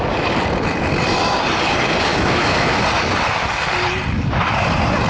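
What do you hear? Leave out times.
Wind buffeting an action camera's microphone during a downhill ski run, with the hiss and scrape of skis sliding over packed snow, swelling and easing a few times as the skier turns.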